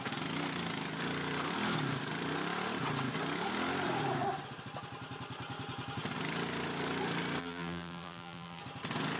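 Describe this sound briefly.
Bombardier Traxter 500 ATV's Rotax 500 cc single-cylinder four-stroke engine revving under load as it pulls a tree out by a tow line.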